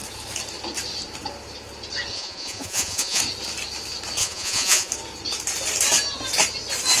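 Jack Russell terrier ripping and shaking gift wrapping paper: irregular crinkling and tearing of paper, with louder rips about halfway through and again near the end.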